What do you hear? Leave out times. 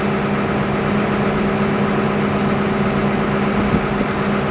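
New Holland 8870 tractor's diesel engine idling steadily.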